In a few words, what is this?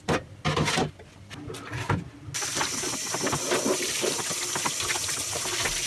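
running water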